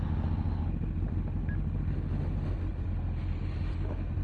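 2009 Honda CBF 1000's inline-four engine running steadily under way.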